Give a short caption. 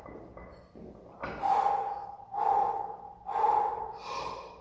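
A weightlifter's heavy, forceful breathing while bracing under a loaded barbell and squatting it.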